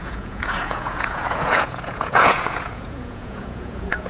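Aluminium foil crinkling and tearing as a knife cuts open a foil-wrapped, ember-baked fish, with a louder crunch about two and a half seconds in.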